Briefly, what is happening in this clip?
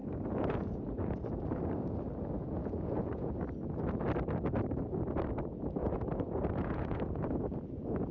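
Wind buffeting a phone's microphone, a loud low rumble that rises and falls in gusts.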